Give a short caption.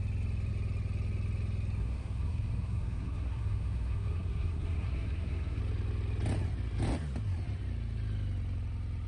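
BMW GS Adventure's boxer-twin engine idling steadily in neutral.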